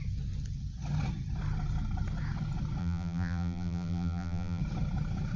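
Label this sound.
ferry engine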